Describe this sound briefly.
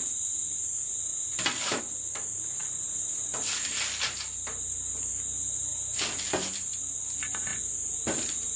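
Steady high-pitched insect chorus, chirring without a break, with scattered short clicks and knocks on top.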